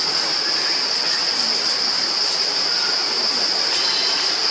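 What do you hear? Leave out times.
Insects in the forest keeping up a steady, high-pitched drone over a faint background hiss.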